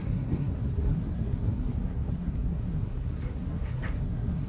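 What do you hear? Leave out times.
Bombardier Variotram low-floor tram running along the track, heard inside the passenger cabin: a steady low rumble of wheels and running gear, with a few faint, brief high-pitched squeaks and ticks.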